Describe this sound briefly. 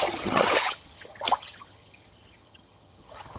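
Footsteps splashing and sloshing through a shallow, stony creek in an uneven rhythm.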